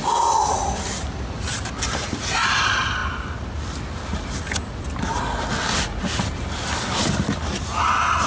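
Cardboard shipping box being opened by hand: flaps pushed back and the boxed play button inside handled, with a few soft scrapes and rustles and small handling clicks.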